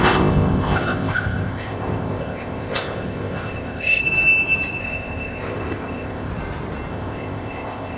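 Empty covered hopper cars of a freight train rolling slowly past, with occasional clicks from the wheels over rail joints. About four seconds in, a high metallic squeal rings out for about a second, the loudest sound here, then fades.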